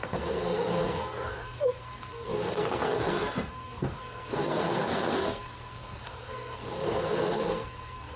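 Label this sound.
cat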